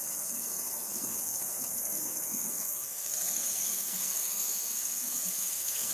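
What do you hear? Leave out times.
Richpeace automatic pattern sewing machine stitching a shoe upper.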